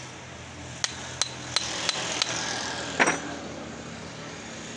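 Metal tapping on the steel of a hydraulic bottle jack: five sharp taps in quick succession, about three a second, then one louder clank with a short ring.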